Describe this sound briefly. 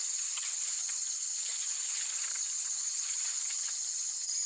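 Steady, high-pitched chorus of insects droning without a break.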